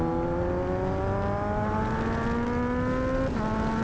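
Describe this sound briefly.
Kawasaki Z900's inline-four with an SC-Project aftermarket exhaust, accelerating hard with the engine note climbing steadily.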